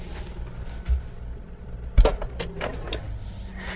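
Rustling and handling noise as a power cord is pulled out from behind a counter, with light clicks and one knock about two seconds in, over a faint low hum.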